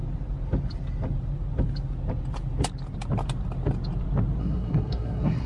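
Car moving slowly in highway traffic, heard from inside the cabin: a steady low rumble of engine and road noise, with scattered short clicks throughout.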